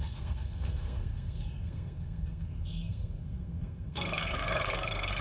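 Wind-up gramophone's side crank being turned to wind its spring motor: about four seconds in, a loud whirring, ratcheting rasp starts abruptly and runs for about two seconds before cutting off, over a low steady hum.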